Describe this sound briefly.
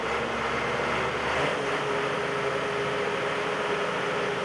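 Shantui crawler bulldozer's diesel engine running under load as it pushes earth, with clatter now and then.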